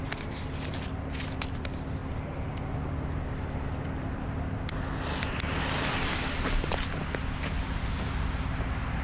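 A jet-flame lighter hisses at the fuses of two Katan Super 2 firecrackers. Near the end the first firecracker explodes with a single loud bang.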